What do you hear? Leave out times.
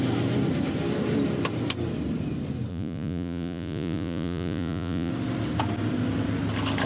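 Dump truck engine running while its hydraulic hoist raises the loaded bed.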